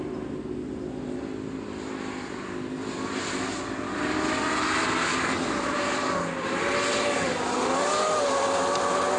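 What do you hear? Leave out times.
Street stock race car's small-block V8 running hard on a dirt oval, the engine note dipping and climbing again as the car goes through the turns.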